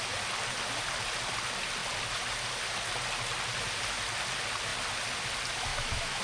Soundscapes > Nature
hot springs waterfall in Banff Alberta Canada recorded on zoom h1n
flowing-water, hot-springs, waterfall